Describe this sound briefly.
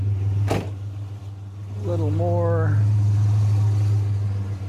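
Chevrolet pickup truck's engine idling steadily, a low even hum throughout.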